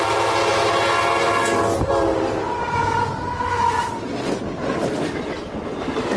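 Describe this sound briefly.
Freight locomotive air horn sounding a multi-note chord in several long blasts.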